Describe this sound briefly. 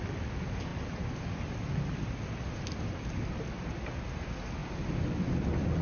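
Thunderstorm.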